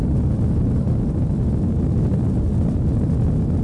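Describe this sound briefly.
Airbus A330's jet engines heard from inside the cabin, spooling up to takeoff thrust.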